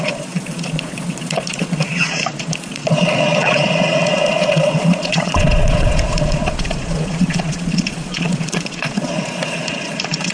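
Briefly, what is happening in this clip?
Underwater ambience heard through a camera's waterproof housing: a steady scatter of sharp clicks and crackles, a few of them louder, with stretches of rushing water noise as the diver swims.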